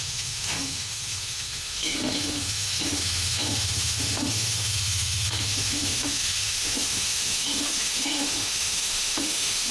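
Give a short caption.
Sliced vegetables sautéing in butter in a wok, sizzling steadily, while a slotted metal spatula stirs and scrapes them against the pan in repeated strokes.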